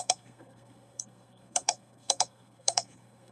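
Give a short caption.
Computer keyboard keys clicking in a slow, uneven run.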